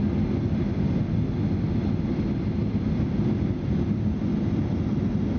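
Steady low rumble inside the cabin of a Boeing 737-800 on approach, from its CFM56-7B engines and the air rushing past the fuselage.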